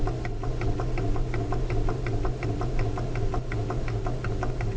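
Rapid, even ticking, about four ticks a second, over a steady low hum.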